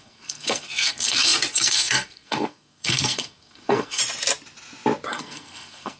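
Metal M1 carbine parts clinking and scraping as they are handled and set down, in a series of short clatters, the loudest about one and a half seconds in.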